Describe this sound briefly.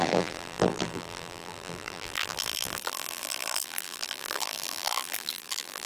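Screwdriver working the small brass screws out of a metal instrument case, with light metallic clicks and taps as tool and screws touch the case.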